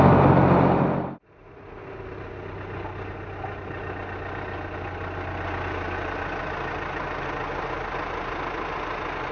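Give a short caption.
Zetor 3340 tractor's diesel engine running steadily under load, with the rattle of the Grimme potato harvester it pulls.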